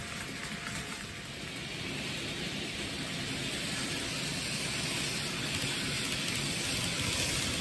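N-gauge model train running along the layout's track: a steady rolling noise of small wheels on the rails, growing a little louder toward the end.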